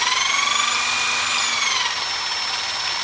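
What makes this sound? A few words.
electric drill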